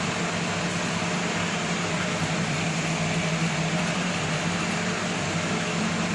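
Steady mechanical whir with a low hum, even and unchanging throughout.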